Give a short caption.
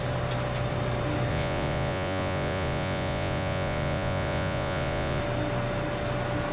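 Steady electrical hum inside a standing Iyotetsu streetcar, with a low drone and a thin steady tone from its onboard equipment.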